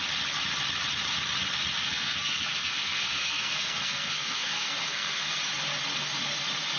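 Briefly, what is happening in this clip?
Cordless drill turning a hole saw as it cuts into a ceramic wall tile.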